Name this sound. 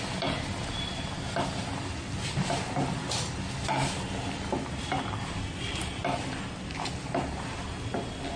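stirring pasta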